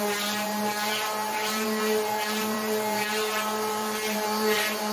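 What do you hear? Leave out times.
Skil 280-watt variable-speed orbital finishing sander running steadily at top speed, its motor giving an even hum. Sandpaper rasps on a wood board, swelling and fading with each back-and-forth stroke.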